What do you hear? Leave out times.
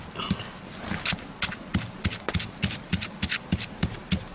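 Pestle pounding chilies in a stone mortar.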